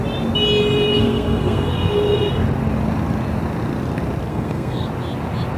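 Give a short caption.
Road traffic passing below a pedestrian footbridge.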